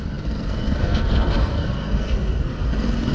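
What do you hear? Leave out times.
Enduro motorcycle engine running hard on a trail ride, its pitch rising and falling repeatedly with the throttle.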